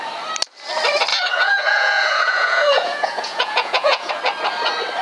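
A sharp click, then about four seconds of high, broken, clucking animal calls with a quick rattling stretch near the end.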